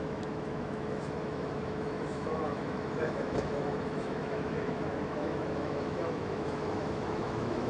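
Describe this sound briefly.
Steady outdoor street noise.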